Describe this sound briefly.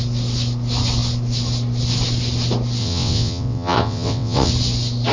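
Paintbrushes stroking paint onto a wall, a soft uneven swishing over a steady low hum.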